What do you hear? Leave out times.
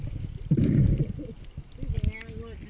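Muffled water noise picked up by a submerged camera during snorkeling: low rumbling with many knocks and crackles as the water is stirred by swimming.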